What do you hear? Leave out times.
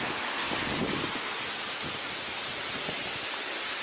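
Steady wash of ocean surf with strong wind buffeting the microphone.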